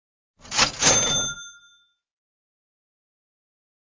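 A brief clatter, then a single bright metallic ding about a second in that rings with several clear tones and fades out within about a second.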